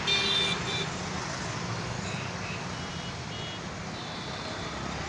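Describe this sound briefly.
Steady road traffic noise with vehicle horns tooting.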